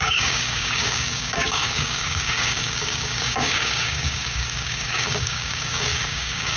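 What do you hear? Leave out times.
Diced precooked chicken sizzling in oil in a stainless steel skillet as it is reheated.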